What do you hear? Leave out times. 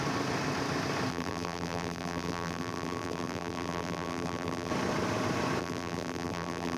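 Engine-driven chopper machine running steadily while being fed corn cobs for grinding.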